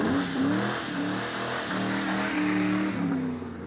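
Ford Mustang GT's V8 engine revving hard. The pitch sweeps up sharply at the start, then stays high, stepping up and down a few times, and falls away near the end.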